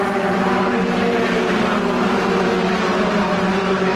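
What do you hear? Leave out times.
Engines of racing pickup trucks running around an oval, several engine notes overlapping steadily, with their pitches bending as trucks pass.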